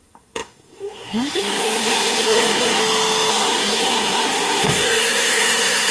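Milwaukee Packout battery-powered wet/dry vacuum switched on at its high setting: the motor whines up in pitch over about a second, then runs steadily with a rush of air. Just before five seconds in there is a single knock as the Air-Tip dust collector nozzle seals against the drywall under suction, and the air rush changes slightly after it.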